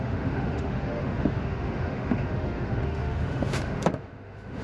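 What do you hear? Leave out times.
Steady engine and road noise heard from inside a moving vehicle's cab.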